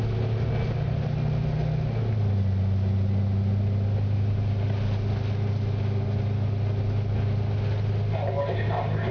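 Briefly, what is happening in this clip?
Cummins B Gas Plus natural-gas engine of a 2007 Eldorado National EZ Rider II transit bus, heard from inside the cabin while the bus drives.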